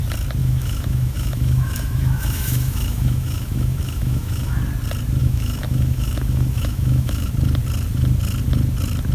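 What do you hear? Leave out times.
Cat purring steadily, a low continuous rumble close to the microphone, while a litter of young kittens nurses at her belly.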